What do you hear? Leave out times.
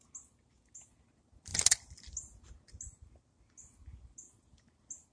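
Handling noise from the fishing rod and phone: a few dull thumps.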